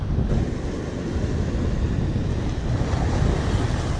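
Ocean surf washing against the shore, with wind buffeting the microphone in a steady low rumble.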